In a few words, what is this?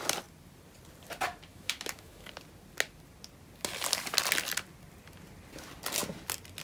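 plastic packaging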